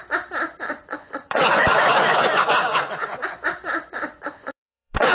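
Hearty laughter: a run of quick, rhythmic laugh pulses, then a louder, fuller burst of laughing from about a second in that cuts off abruptly near the end.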